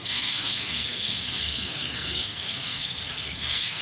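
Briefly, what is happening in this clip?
Water spraying from a garden hose trigger nozzle onto a puppy's wet fur and the concrete, a hissing spray that breaks off briefly and comes back many times.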